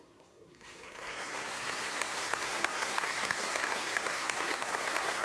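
Audience applause, starting about half a second in and building quickly to steady clapping.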